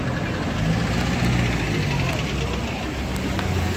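Street noise: a vehicle engine running close by with a steady low hum, growing stronger about a second in, over people's voices.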